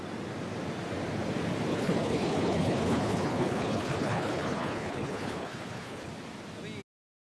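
Ocean surf breaking on the beach: a steady roar that swells to its loudest two to three seconds in and then eases off, and cuts off abruptly about seven seconds in.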